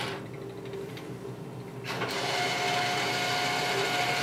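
Spiral vend motor of an Automatic Products Studio 2 snack vending machine. A steady running sound drops away just after the start, and about two seconds in a motor starts and runs steadily with a high, even whine. The control board is spinning the spiral motors at random during its homing scan, which the technician puts down to a home switch error or something interfering with the board.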